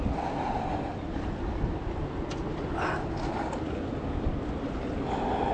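Steady low rumbling background noise, with a short rising sound about two and a half seconds in.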